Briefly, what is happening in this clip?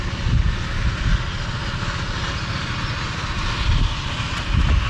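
Wind gusting across the microphone in irregular low rumbles over a steady rushing hiss.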